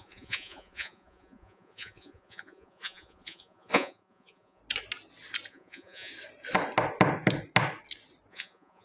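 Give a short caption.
Close-up eating sounds of a person sucking snails from their shells out of a curry: sharp sucking slurps and wet mouth clicks with chewing.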